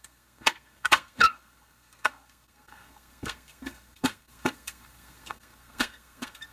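About a dozen sharp wooden knocks and clatters as a nailed board is worked loose from the roof timbers, its nails pulling out of the end grain. The loudest knock, about one and a half seconds in, has a brief metallic ring.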